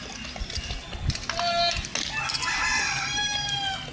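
A rooster crowing: a few short notes about one and a half seconds in, then one long held note that dips slightly in pitch near the end.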